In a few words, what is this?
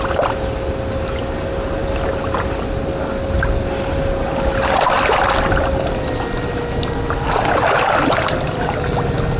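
water splashing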